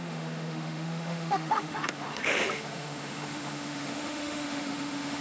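Steady engine drone of a watercraft running on open water, with a couple of short clicks and a brief rustle about two and a half seconds in.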